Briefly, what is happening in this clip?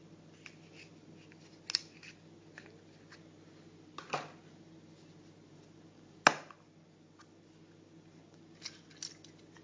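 Small handling sounds of a chocolate surprise egg's yellow plastic toy capsule and its parts: a few sharp clicks and snaps.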